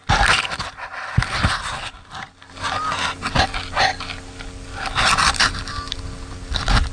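Close rustling, scraping and crunching of dug soil and grass, with a few sharp knocks, the loudest two near the end.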